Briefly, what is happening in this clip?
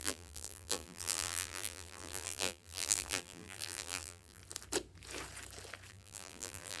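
Glossy slime being stirred, squeezed and stretched, giving wet crackling and sharp clicks.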